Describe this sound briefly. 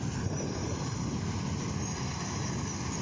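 Sunshine 1100 combine harvester running steadily under load as it cuts and threshes wheat: a loud, continuous machine noise.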